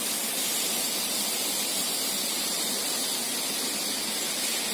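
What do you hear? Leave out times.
A small waterfall and stream rushing steadily over rocks: an even, continuous water noise.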